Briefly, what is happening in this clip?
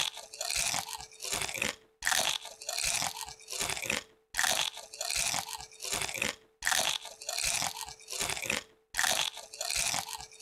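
Crisp potato chips being bitten and chewed close to the microphone.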